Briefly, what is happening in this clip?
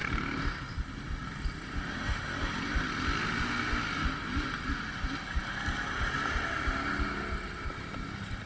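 ATV engines running as quads ride a muddy trail.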